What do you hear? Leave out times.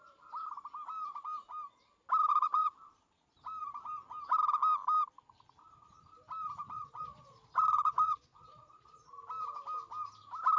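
Zebra dove (perkutut) singing.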